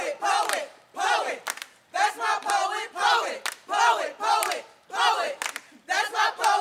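A group of about ten young people chanting in unison, shouting short rhythmic phrases together with brief gaps between them.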